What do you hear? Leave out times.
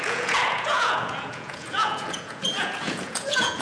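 Table tennis ball clicking back and forth off the table and paddles in fast rallies, three long runs of clicks with short pauses between points. The hits ring a little in a large hall.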